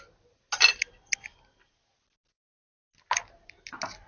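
Garden scissors snipping through rubber plant roots, a few short sharp snips in the first second and a half. Near the end, soil knocked off the root ball falls into a plastic tub with a soft crackle.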